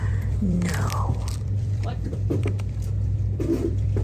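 Plastic-wrapped ribbon spools handled on a wire store shelf: a few light clicks and rustles over a steady low hum. A brief voice sound comes about a second in.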